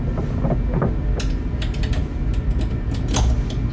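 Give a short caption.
Irregular small clicks and scratchy strokes over a low steady hum. They grow denser.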